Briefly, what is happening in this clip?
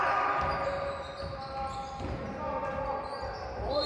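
Basketball game sound in a large gym: the ball bouncing on the court, mixed with players' shouts.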